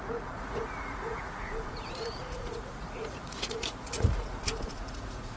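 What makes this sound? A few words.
dove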